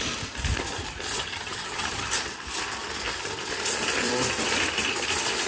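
Metal wire shopping cart being pushed along street pavement, its wheels and basket rattling continuously, with a sharper clack about half a second in.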